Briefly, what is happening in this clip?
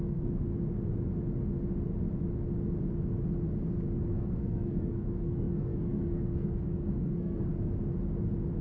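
Steady cabin drone inside a Boeing 787-9 Dreamliner heard from a window seat: a deep, even rumble of engine and airflow noise with a constant humming tone running through it.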